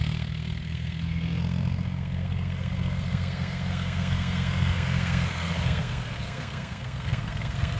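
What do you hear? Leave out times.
John Deere 5204 tractor's diesel engine running steadily while it tows a straw baler, its pitch rising and falling slightly.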